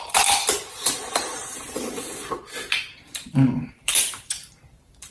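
Snow crab leg shell cracking and snapping as it is bitten and broken open by hand, close up: a quick run of sharp clicks and crunches, then one loud crack about four seconds in. A short hum comes just before the crack.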